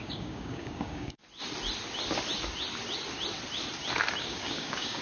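Small bird calling faintly in a rapid, even series of short high chirps, each sliding down slightly, about three a second. Behind it is a steady high-pitched whine. The sound cuts out completely for a moment about one and a half seconds in.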